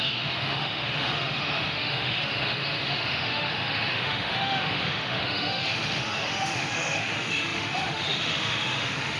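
Crowd of marchers on a road: many voices mixed together with no clear words, over a steady noise of vehicles.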